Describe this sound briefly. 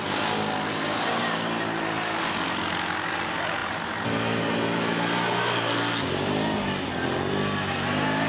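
ATV engines running and revving as quads race over snow. The engine note holds and shifts in pitch, and changes abruptly several times.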